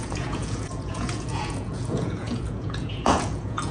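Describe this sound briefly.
Close wet chewing and mouth smacking as handfuls of rice mixed with curry are eaten by hand, with fingers squishing the food, over a steady low hum.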